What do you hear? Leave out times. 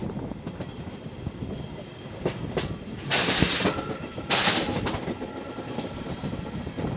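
Narrow-gauge mountain railway train running, heard from on board: a steady low rumble with wheels clicking over rail joints.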